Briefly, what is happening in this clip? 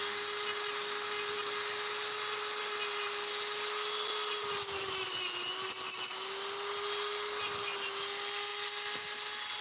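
Dremel rotary tool carving wood: a steady high whine that sags in pitch and recovers again and again as the bit bears into the wood.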